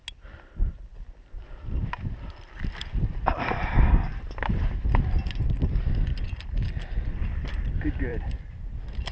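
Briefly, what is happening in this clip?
Wind buffeting the microphone in uneven gusts, with scattered sharp clinks of metal climbing gear (carabiners, belay device and anchor chain) as rope is handled at the anchor.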